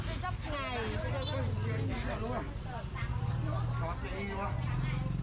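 Busy market ambience: several people talking in Khmer close by, over a steady low engine hum that drops away briefly mid-way and comes back.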